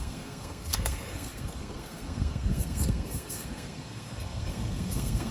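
Screwdriver tightening a worm-drive jubilee clip on a hose: faint scraping with a few sharp clicks, about half a second in and again near the end.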